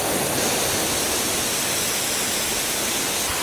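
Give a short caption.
Waterfall cascading down a rock face.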